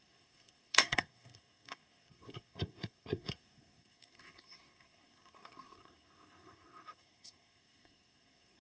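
A Posca paint marker handled and tapped against paper, with a loud sharp click about a second in and a quick run of taps, then its tip scratching softly across the paper as it draws an outline.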